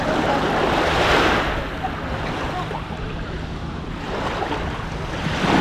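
Sea waves breaking and washing onto the beach, a steady surf with two swells: one peaking about a second in, another near the end.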